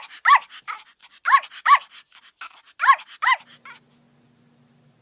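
A corgi puppy barks in short, high yaps, about seven of them in pairs, then stops about three and a half seconds in.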